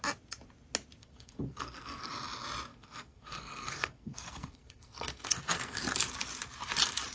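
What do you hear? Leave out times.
Clear vacuum-formed plastic packaging crinkling and crackling in irregular bursts as a metal model part is worked out of it by hand.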